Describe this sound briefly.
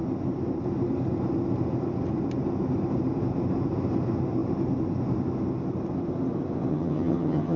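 Steady drone of an airliner cabin in flight.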